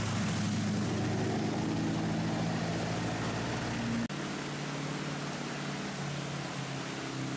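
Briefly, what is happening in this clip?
Flash-flood water rushing across a road and pouring off its edge, with rain.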